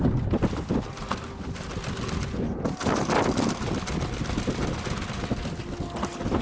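Footsteps and grass swishing as a person walks through long grass carrying a hang glider, with uneven scuffs and wind buffeting the microphone.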